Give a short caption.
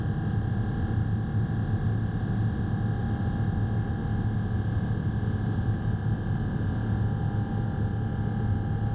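Cabin noise of a Boeing 777-300ER climbing out after takeoff, heard beside its GE90-115B engine: a steady roar with a deep rumble and several steady whining tones from the engine.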